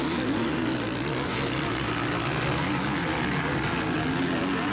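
Motocross motorcycle engines racing on the track, running loud and steady, their pitch rising and falling as the riders work the throttle.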